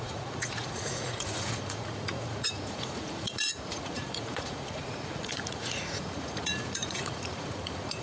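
Steel spoons clinking against ceramic soup bowls: about a dozen scattered sharp clinks, each with a brief ring, the loudest a quick cluster a little over a third of the way in.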